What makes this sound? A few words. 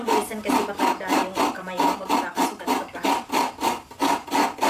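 coconut grater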